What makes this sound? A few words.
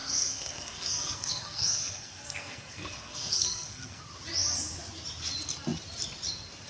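bird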